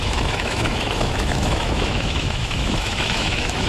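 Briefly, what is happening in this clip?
Wind rushing and buffeting over the microphone during an off-road mountain bike ride, a steady low rumble.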